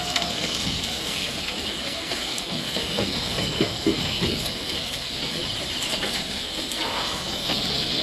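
Goats feeding on leafy branches in a pen: faint rustling of leaves and a few light scattered knocks, over a steady high hiss.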